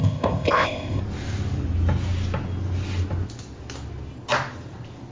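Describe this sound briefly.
Food-prep sounds in a kitchen: scattered clinks and knocks of hands working meat in a stainless-steel bowl, a knife cutting onion on a wooden chopping board, and garlic being peeled.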